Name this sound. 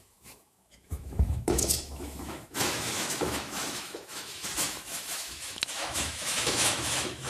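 paper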